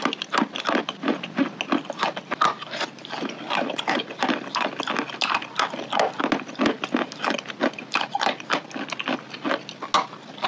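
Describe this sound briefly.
Close-miked biting and chewing of paste-coated chalk.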